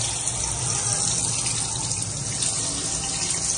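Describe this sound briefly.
Water from a newly plumbed kitchen mixer tap with a flexible spring-neck spout running steadily into a stainless steel sink.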